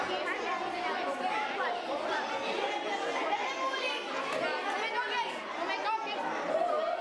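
A crowd of children chattering at once in a large hall: a steady hubbub of many overlapping voices.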